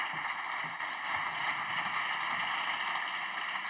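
Deputies in a parliament chamber applauding: steady, dense clapping that has swelled up just before and holds evenly.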